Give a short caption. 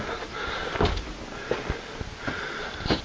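Footsteps on a sandy rock path.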